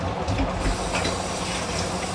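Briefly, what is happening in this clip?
Chicken sizzling in a steaming pot on high heat.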